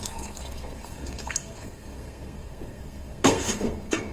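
Thick first-extract coconut milk poured from a bowl into a steel pot of boiling coconut milk, splashing and bubbling. Two short knocks near the end.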